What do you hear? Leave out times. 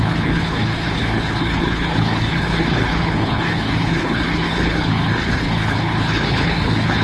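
A gas engine running steadily.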